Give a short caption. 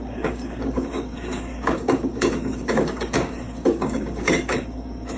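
Metal clicking and clinking of a brass mortise lock and its trim being handled and fitted into a door by hand.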